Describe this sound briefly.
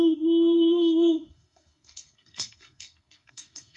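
A child's voice imitating a train horn with two long held notes.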